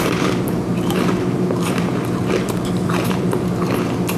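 Close-up crunching as a mouthful of Gardetto's pizzeria-flavored snack mix (hard pretzels, breadsticks and bread chips) is bitten and chewed, in irregular crisp crunches.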